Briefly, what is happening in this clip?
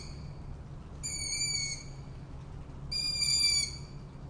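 Tawny owl calling.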